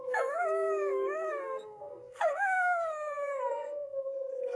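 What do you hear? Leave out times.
A schnauzer howls along with a chorus of wolves howling from a TV's speakers.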